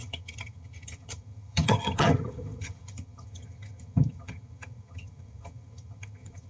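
Plastic noodle sauce packet crinkling and being torn open, with two louder sharp crackles about two seconds in and another shortly after, amid small rustles and clicks as the sauce is squeezed out into the pot.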